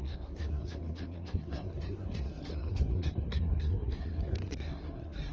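Metal-detecting pinpointer probing in wet sand, giving a fast, even train of scratchy ticks, about five a second, as it signals a nearby metal target, over a steady low rumble.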